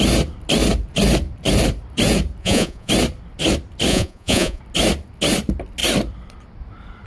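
Drill-driven 22 mm hole saw cutting through a camper van's outer skin, heard as regular bursts about two a second that stop about five and a half seconds in as the saw goes through.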